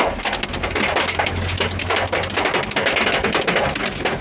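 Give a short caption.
Heavy rain and hail drumming on the roof and windscreen of a Ford Ranger pickup, heard from inside the cab: a dense, unbroken patter of countless small hits.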